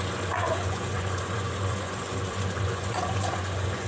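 Biryani rice and spiced stock simmering and bubbling in an aluminium pot, over a steady low hum, with two brief sharper sounds about half a second in and a little after three seconds in.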